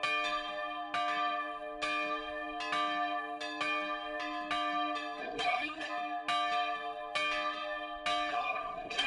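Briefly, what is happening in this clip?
Swinging bronze church bells ringing together as a full peal, heard up close in the belfry. Their clapper strokes overlap in a quick, uneven stream over a steady, sustained ringing hum.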